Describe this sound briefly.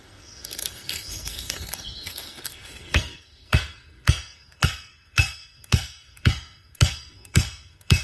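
An axe chopping wood.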